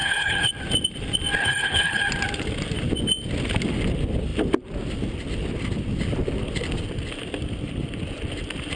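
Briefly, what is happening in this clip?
Mountain bike rolling fast down a rough dirt trail: continuous rattling and rumble of the tyres and frame, with wind on the handlebar-mounted camera.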